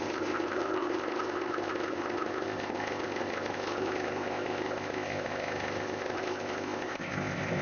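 Tractor engine running, heard close up, with a steady hum held high in its note that breaks off abruptly about three-quarters of the way through, where the engine sound shifts.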